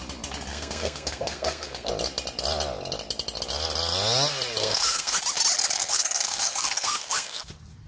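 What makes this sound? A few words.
chainsaw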